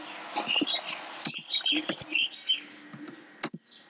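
Computer keyboard being typed on, irregular keystrokes with a few louder sharp clicks.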